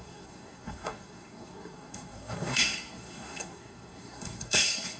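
Small knife slicing through eggplant on a plate, with two sharp clicks about two seconds apart as the blade reaches the plate, and a few fainter taps before them.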